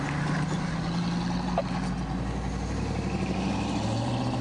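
Road vehicle engines running with a steady low hum, its pitch stepping down slightly about four seconds in, as cars pass on a wet road.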